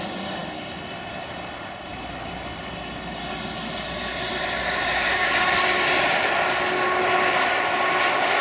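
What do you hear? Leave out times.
Sulzer diesel engine of a Romanian 060-DA (LDE2100) diesel-electric locomotive hauling a freight train, running as a steady droning engine note.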